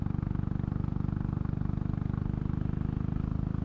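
Royal Enfield Classic 500's single-cylinder engine and exhaust running steadily while riding along at an even speed, a fast, regular beat of firing pulses.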